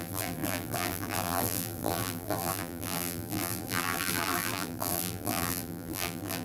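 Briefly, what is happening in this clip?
Wooden spatula scraping and stirring dry semolina around a nonstick frying pan as it roasts.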